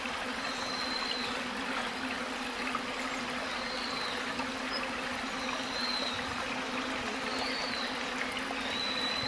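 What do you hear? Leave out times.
Steady outdoor background hiss.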